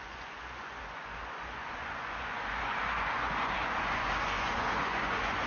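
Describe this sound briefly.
A road vehicle passing on a nearby road.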